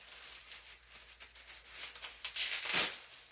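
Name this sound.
plastic wrap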